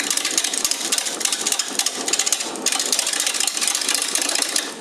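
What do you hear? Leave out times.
Wood lathe spinning a wooden bowl blank while a hand-held turning tool cuts it: a continuous rough scraping hiss of the tool in the wood.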